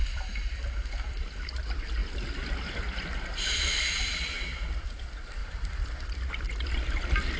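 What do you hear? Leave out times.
Open-circuit scuba breathing through a regulator, heard underwater.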